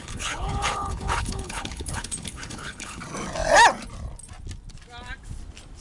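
A dog barks once, sharp and loud, about three and a half seconds in, with a shorter rising dog call just after, over light footsteps knocking on the wooden pier boards.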